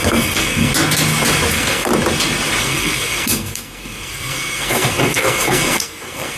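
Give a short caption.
Bedding being stuffed by hand into a top-loading washing machine drum: fabric rustling and handling, with scattered sharp clicks and knocks against the machine, over a steady hiss.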